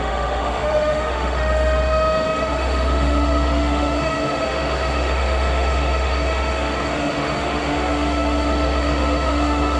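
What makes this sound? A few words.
locomotive engine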